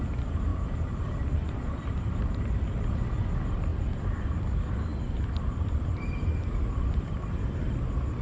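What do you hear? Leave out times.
Steady low rumble of distant road traffic crossing a river bridge, with a few faint short chirps now and then.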